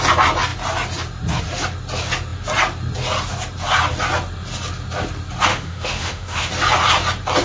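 A wooden spoon scraping and stirring dry granulated sugar around a nonstick pan, in irregular strokes. The sugar is being heated to caramelise and is still dry grains, not yet melted.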